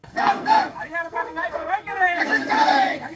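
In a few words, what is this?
crowd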